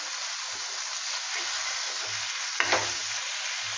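Fish sizzling as it shallow-fries in very little oil in a flat pan, with a spatula stirring and turning the pieces. One sharp knock of the spatula against the pan comes just under three seconds in.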